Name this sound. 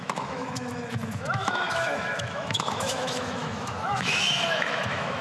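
tennis rally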